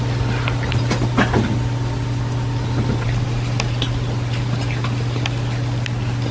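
Several kittens eating together at a shared dish, making scattered small clicks and crunches over a steady low hum.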